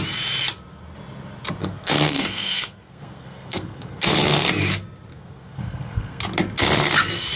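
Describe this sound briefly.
Power drill turning a scissor jack's screw in long steady runs, its pitch sagging slightly as it takes the car's weight.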